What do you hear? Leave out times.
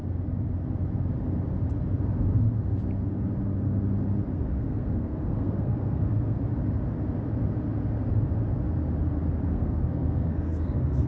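A steady low rumble with a faint low hum in it, continuous and even in level.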